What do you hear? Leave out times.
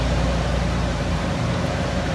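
Steady low background hum with an even hiss; no distinct handling sound stands out.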